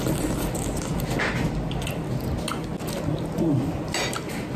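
Close-up eating sounds of shrimp in sauce eaten by hand: chewing and mouth noises, with scattered small clicks and one sharper click about four seconds in.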